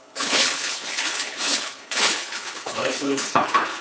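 Plastic Doritos chip bag crinkling and rustling as it is picked up and handled, starting about a third of a second in. A short voice sound comes about three seconds in.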